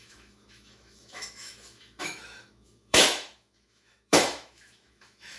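Balloons popping: two loud, sharp pops about a second apart, each ringing briefly in the room, with a fainter crack just before them.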